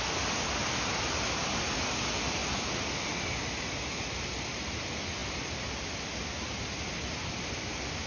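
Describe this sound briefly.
Low Force, a waterfall on the River Tees.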